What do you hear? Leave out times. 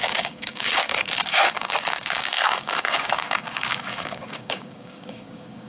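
Foil wrapper of a Score 2020 NFL trading card pack being torn and peeled open by hand.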